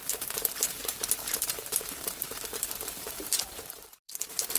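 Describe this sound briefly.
Soft, irregular clicks and taps of a utensil against a mixing bowl as cake batter is stirred and the chocolate mixture poured in.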